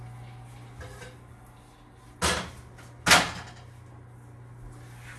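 A metal sheet pan with a wire rack of roasted vegetables set down on a kitchen counter: two knocks a little under a second apart, the second louder, over a steady low hum.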